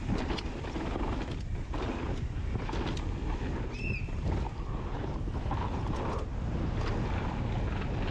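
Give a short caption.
Downhill mountain bike ridden fast over rough ground: wind rushing over the microphone, the bike rattling and knocking over roots and rocks, and a few brief high squeals from the brakes.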